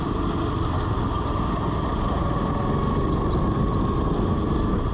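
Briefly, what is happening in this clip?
Go-kart engine running at speed around a track, with a dense rumble of wind and chassis noise at the chest-mounted camera.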